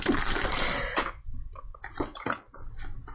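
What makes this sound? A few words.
booster pack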